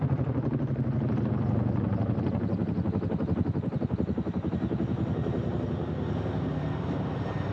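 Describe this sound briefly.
Helicopter flyover: the rapid rotor thudding grows steadily louder as the helicopter approaches.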